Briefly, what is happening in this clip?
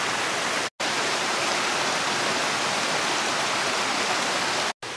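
Steady rush of falling water from a mountain waterfall and stream.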